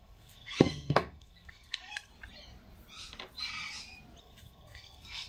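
Two sharp clicks about half a second in, a screwdriver prying at the plastic primer cap of a Victa two-stroke mower's carburetor. Faint bird calls in the background.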